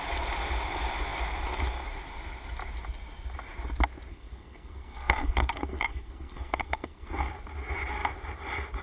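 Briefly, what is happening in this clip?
Snow hissing and scraping under a rider's edges while sliding and turning down a steep, firm spring snow slope. Wind rumbles on the microphone throughout. A few sharp knocks break in.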